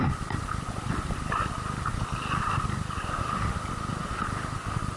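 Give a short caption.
Shimano FX 2500 spinning reel during a lure retrieve.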